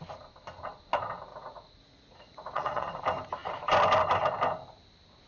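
Clothing and gear rustling and clicking close to the microphone in several bursts as a person shifts and moves his arms, the loudest about three and a half seconds in.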